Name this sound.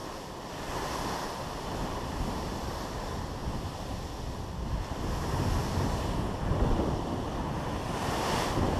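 ship bow wave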